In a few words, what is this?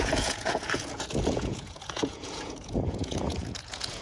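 rustling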